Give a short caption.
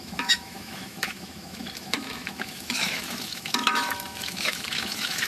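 Minced garlic sizzling in hot oil in a metal wok, stirred and scraped with a wire-mesh strainer that clinks against the pan a few times.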